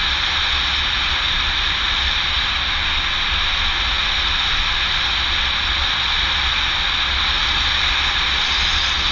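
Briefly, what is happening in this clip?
Steady rush of wind buffeting the camera's microphone, with a low rumble, and tyre noise from a mountain bike rolling fast down an asphalt road.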